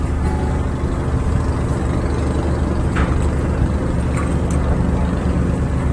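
Steady low engine drone from the barge's onboard machinery, even in level throughout. Two faint short chirps come about three seconds in and again about a second later.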